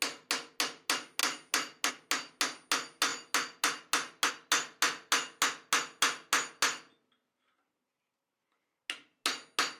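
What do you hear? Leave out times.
Hammer blows on a cold chisel shearing the rag off the slot in a steel latch bar clamped in a vise.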